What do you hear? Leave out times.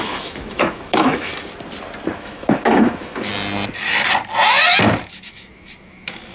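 Handling noises (rustling, clicks and knocks).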